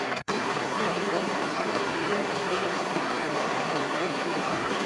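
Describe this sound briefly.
Truck engine running steadily, powering the truck-mounted crane that holds the statue on its straps.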